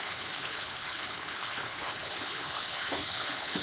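Peas and spices frying in a nonstick kadai with a steady sizzle, while a wooden spatula stirs through them, scraping and tapping the pan a few times in the second half.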